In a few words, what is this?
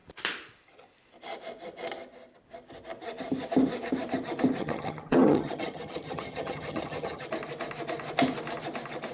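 coping saw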